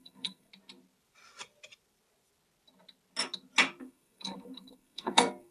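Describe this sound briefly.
Metal Barracuda 2 lathe chuck being threaded by hand onto the lathe spindle: a string of irregular light clicks and metallic knocks.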